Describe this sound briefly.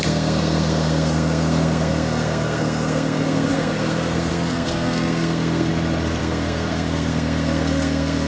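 Engine of a homemade log forwarder driving loaded over rough ground, running steadily.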